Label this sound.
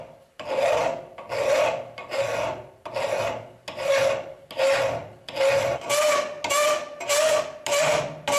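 metal file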